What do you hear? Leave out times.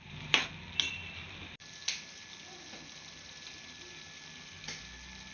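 A chicken curry sizzling in a pot while a spoon stirs it, the spoon repeatedly knocking and scraping against the pot in sharp clicks over a steady frying hiss.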